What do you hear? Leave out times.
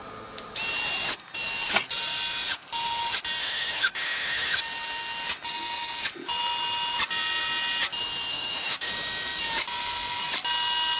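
Cordless screwdriver driving screws into a metal equipment case panel.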